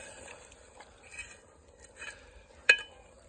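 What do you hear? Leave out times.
A metal ladle stirring a thick chicken curry in a metal cooking pot. It scrapes through the gravy and knocks against the pot several times with short ringing clanks.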